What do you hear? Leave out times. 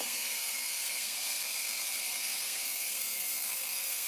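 Sawmill band saw running and cutting through timber: a steady, loud noise that holds without a break.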